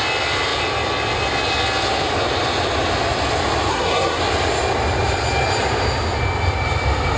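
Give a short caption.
Boeing 777 jet airliner on its takeoff roll.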